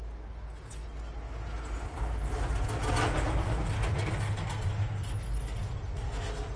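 A motor vehicle passing by: a low rumble that swells about two seconds in and slowly fades toward the end.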